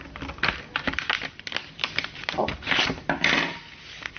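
A sheet of white paper being handled and folded flat on a countertop close to the microphone: rustling and crinkling with many sharp clicks and light knocks. The loudest rustle comes about three and a half seconds in.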